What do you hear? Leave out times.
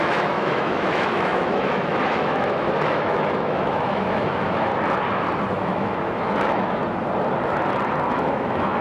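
Boeing 727-200's three JT8D turbofan engines at takeoff power as the jet lifts off and climbs away.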